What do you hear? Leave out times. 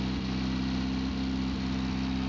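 Triumph Spitfire 1296cc four-cylinder engine running steadily.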